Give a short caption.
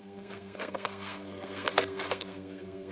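A steady low buzzing hum, with scattered light clicks and rustles from handling wiring connectors.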